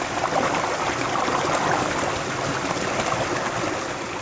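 Shallow river rapids: clear water rushing and splashing over rocks in a steady rush, easing off slightly near the end.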